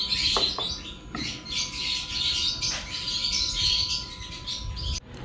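Caged lovebirds chirping continuously.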